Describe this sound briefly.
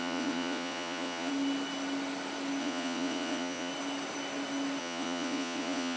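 Boeing 747-400D jet airliner's engines running with a steady whine and high whistle during pushback.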